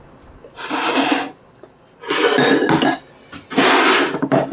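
Chopsticks tapping and clinking against ceramic rice bowls and dishes while eating, with a cluster of sharp clicks in the second half. The clicks come between several longer, soft, hissy sounds from the meal.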